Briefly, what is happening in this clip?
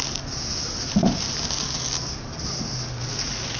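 Flexible polyurethane tile mold handled by a gloved hand: soft rubbing and rustling.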